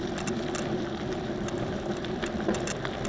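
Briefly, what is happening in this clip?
Mountain bike being ridden.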